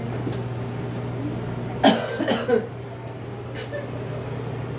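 A person coughing, a loud cough about two seconds in followed quickly by one or two smaller ones, over a steady low hum.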